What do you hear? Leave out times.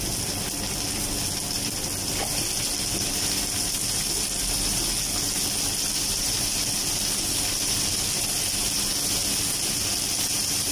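Chopped onion and diced tomato sizzling in oil in a nonstick frying pan, a steady hiss, with a few light taps of a wooden spoon against the pan as it is stirred.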